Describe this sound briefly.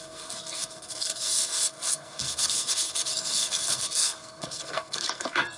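A rag rubbing Danish oil onto a turned willow vase, coming in bouts of soft hissing wipes, with four sharp clicks along the way.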